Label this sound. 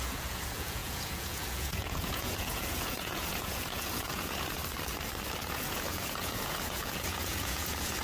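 sparrow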